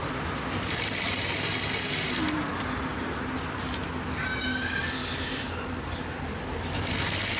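Industrial sewing machine stitching two fabric piping strips together in two short runs: one about a second and a half long starting half a second in, and a brief one near the end. A steady low hum runs between the runs.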